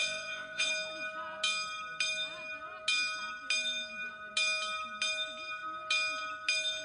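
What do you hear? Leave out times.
A single church bell tuned to E-flat, cast by Fratelli Barigozzi of Milan, swung full circle in the Italian 'a distesa' manner.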